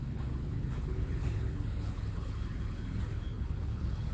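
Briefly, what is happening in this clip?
Steady low rumble of a Suzuki hatchback's engine and tyres, heard from inside the cabin as the car creeps slowly along.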